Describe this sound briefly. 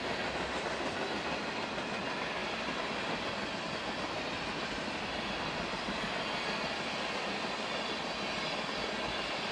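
Freight train of tank cars and covered hopper cars rolling past close by: a steady, loud noise of steel wheels on rail with clickety-clack over the rail joints.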